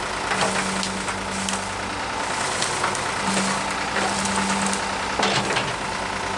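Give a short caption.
Ford 555 backhoe's engine running under hydraulic load, its note rising and falling as the boom, bucket and thumb work. Sharp cracks and snaps of brush and branches are caught in the bucket and thumb, a few at a time.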